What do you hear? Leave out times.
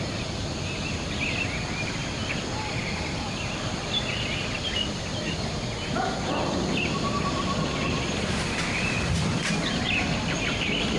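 Outdoor ambience: small birds chirping and twittering now and then over a faint steady hiss, with a few light clicks.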